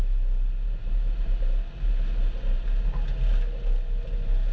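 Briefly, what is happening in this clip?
Diesel engine of farm machinery running steadily while loading a feed mixer wagon.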